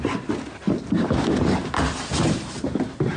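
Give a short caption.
Two dogs play-wrestling on carpet: irregular scuffling and mouthing noises.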